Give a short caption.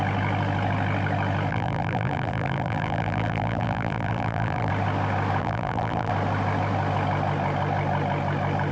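Dodge Charger Scat Pack's 392 (6.4-litre) HEMI V8 idling steadily, heard from behind the car at the exhaust.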